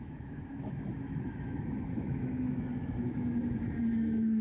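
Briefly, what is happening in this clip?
DART electric multiple unit, an original Class 8100 set, running into the station and braking to a stop. The rumble grows louder as it approaches.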